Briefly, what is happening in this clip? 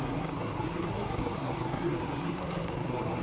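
Trailmaster Hurricane 200X mini bike's single-cylinder four-stroke engine running under way at a steady, even speed.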